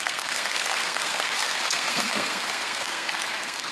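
Audience applauding, a steady patter of many hands clapping that eases off a little near the end.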